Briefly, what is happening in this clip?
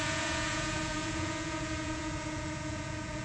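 DJI Mini 2 drone's propeller motors spinning, a steady multi-tone whine as it lifts off the deck.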